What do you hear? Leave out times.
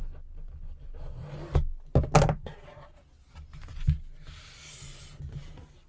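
Chipboard box panels being handled and pressed together on a desk: rubbing and scraping of board and paper, with scattered short knocks as the pieces are moved and set down.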